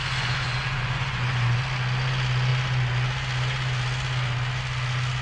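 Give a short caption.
Zetor Forterra 115 tractor's turbo-diesel engine running under load while pulling a cultivator.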